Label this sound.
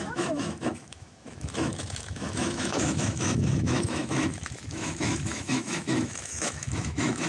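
hand saw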